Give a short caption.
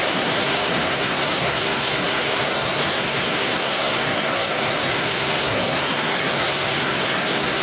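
Steady, even hiss and hum of the machinery on a robotic box-palletizing line.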